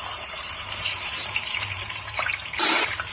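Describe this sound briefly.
Hot cooking oil sizzling as a whole pomfret is laid into a nonstick wok.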